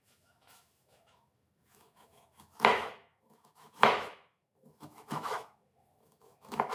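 Knife cutting food on a cutting board: about four separate cuts roughly a second apart, with lighter clicks between them.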